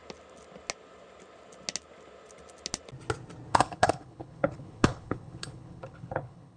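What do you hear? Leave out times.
Kitchen prep sounds: utensils clicking and clinking against bowls and dishes, with scraping.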